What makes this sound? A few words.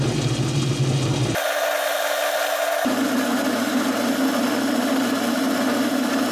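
metal lathe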